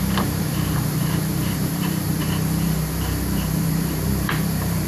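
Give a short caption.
A few short clicks and knocks as a rubber hose is pushed onto a catch can fitting and handled.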